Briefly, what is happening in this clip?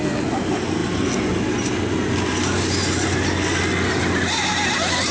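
Small electric motors and gearboxes of radio-controlled scale crawler trucks whining as they drive, over a steady low hum.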